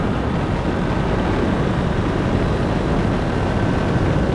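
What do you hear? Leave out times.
2023 Honda CBR650R's 649 cc inline-four engine running under way at track speed, its note partly buried under a steady rush of wind on the microphone.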